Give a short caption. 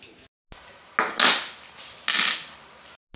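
Hand work on metal parts.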